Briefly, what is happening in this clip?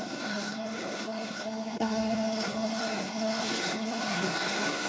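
Hand-held turning tool cutting into a block of wood spinning on a wood lathe: a continuous rasping scrape as shavings peel off. The lathe's motor hums steadily underneath.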